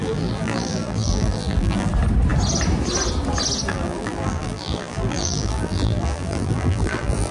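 Footsteps on cobblestones, about two steps a second, amid the chatter of a crowd of pedestrians.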